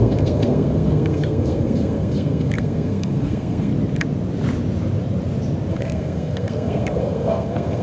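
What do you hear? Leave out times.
Thunder.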